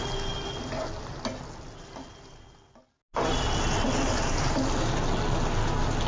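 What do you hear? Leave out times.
Pumpkin pieces bubbling and sizzling in oil and water in a frying pan, with a wooden spatula stirring and a few sharp knocks against the pan.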